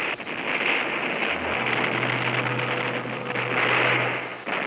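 Steady engine hum over a rushing noise. The low hum comes in about one and a half seconds in and cuts off suddenly near the end.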